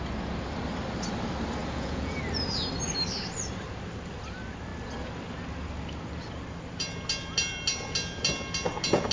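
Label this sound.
crossing bell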